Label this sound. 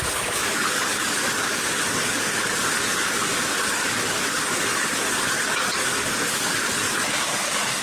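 stream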